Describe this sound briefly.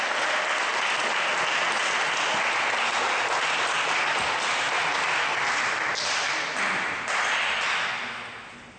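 Table tennis hall between rallies: scattered voices and sharp clicks of balls from the tables.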